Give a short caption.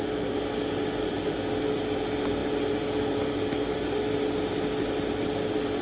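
Steady hiss of static with a low steady hum from a homemade RDA5807M FM radio receiver.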